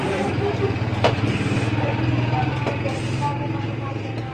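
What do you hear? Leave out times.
High-pressure hand pump charging a PCP air rifle.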